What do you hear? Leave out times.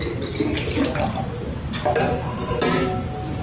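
Water being scooped from a pot with a small cup and poured through a plastic funnel into a bottle.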